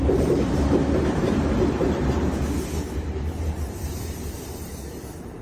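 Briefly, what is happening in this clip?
NJ Transit commuter train of bi-level Multilevel coaches rolling past close by, a dense rumble with rapid wheel clatter that grows louder.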